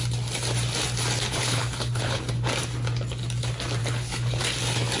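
White protective wrapping crinkling and rustling in irregular strokes as a Sony A7 III camera body is unwrapped by hand, loudest just before the end.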